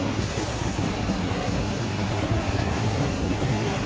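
Series 7500 electric train approaching along the track, a steady rail rumble that grows slightly louder.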